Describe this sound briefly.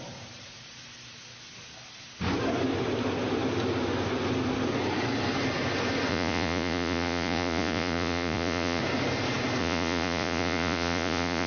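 Timesavers wide belt grinder being started from its control panel.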